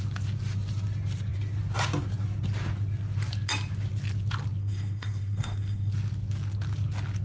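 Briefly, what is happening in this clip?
Metal spoon stirring and mashing a wet filling of corned beef, grated carrot and spring onion in a ceramic bowl, with irregular scrapes and clinks of the spoon against the bowl.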